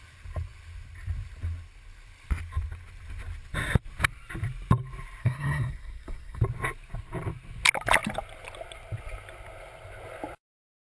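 Muffled pool water sloshing and gurgling around a waterproof camera, with sharp knocks and splashes; the loudest clusters come about three and a half and seven and a half seconds in. The sound cuts off abruptly near the end.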